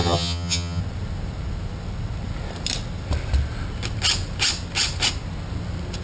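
Keyless chuck of a cordless drill being twisted tight by hand: a few light clicks, then four short rasping bursts about three a second, before the drill is run.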